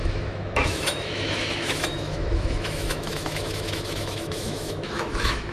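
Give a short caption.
A dish brush scrubbing a plate in a stainless-steel sink: a quick run of scratchy rubbing strokes, with a few sharp clacks of dishes.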